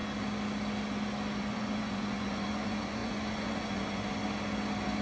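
Steady machine hum with one strong low drone and an even mechanical noise above it.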